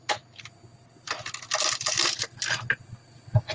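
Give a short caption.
Adhesive tape being peeled off a plastic radio cabinet, crackling in several short spells over the last two-thirds, after a few single clicks.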